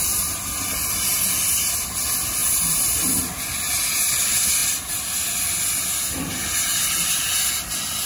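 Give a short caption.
Steam hissing steadily from two Victorian-era steam locomotives.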